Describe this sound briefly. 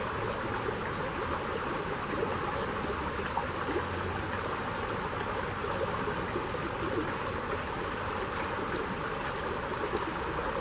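Shallow forest stream running over rocks and a log: a steady rushing, gurgling flow of water.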